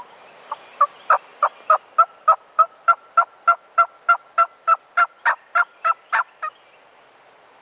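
Turkey yelping: a long, even series of about twenty loud yelps, about three a second, lasting some six seconds after a couple of softer opening notes.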